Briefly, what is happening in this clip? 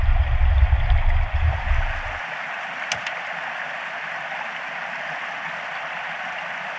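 Steady rush of a stream running.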